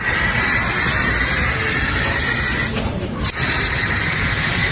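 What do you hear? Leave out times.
Aerosol spray-paint can with a clip-on trigger handle spraying primer in long continuous hissing passes.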